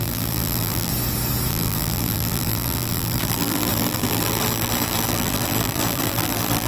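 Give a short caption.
Electric countertop blender motor running steadily while blending a thick muffin batter of flour, eggs, milk and oil.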